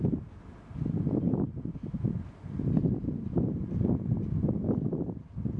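Wind buffeting the microphone in uneven gusts, starting suddenly and swelling and dropping every second or so.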